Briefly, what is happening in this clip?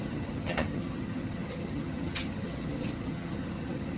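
A machine running with a steady low hum, with a few scattered clicks and knocks.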